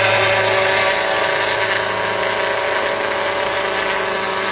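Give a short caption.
Small unmanned crop-spraying helicopter's engine and rotor running steadily as it hovers low, a continuous drone made of many steady tones.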